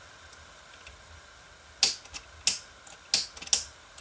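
A 1000-watt high-pressure sodium lamp on an undersized 70-watt ballast trying to strike an arc. Sharp, irregular clicks start about halfway through, over a faint low hum. The ballast is struggling to start the oversized bulb.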